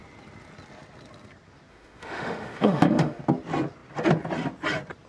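Metal spatula scraping and rubbing against a large metal cooking pot in a run of loud, irregular strokes, starting about one and a half seconds in and lasting about three seconds, as a heavy mass of steamed meat is levered out.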